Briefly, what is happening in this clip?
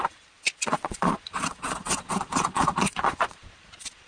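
Fabric scissors cutting through layered cotton, quiet.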